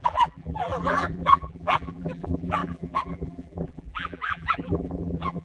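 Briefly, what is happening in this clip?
Dogs barking in play, many short high-pitched yaps in quick succession.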